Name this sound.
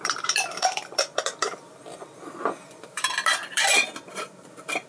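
fishing reel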